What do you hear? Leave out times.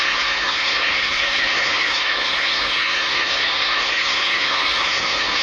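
A Lego Technic vibrating-lever engine with opposed, double-acting pistons, worked by vacuum suction, running steadily with a loud, constant rushing hiss of drawn air. The piston is fixed, so the engine runs without knocking.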